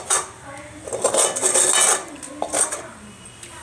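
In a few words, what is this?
spoon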